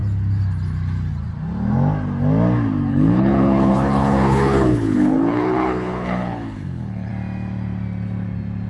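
Can-Am Maverick 1000's V-twin engine revving up and down several times as the side-by-side is driven. It settles to a steadier pitch for the last couple of seconds.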